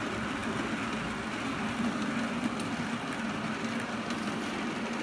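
H0-scale model tank wagons rolling along the track, a steady light rattle of small metal wheels on the rails.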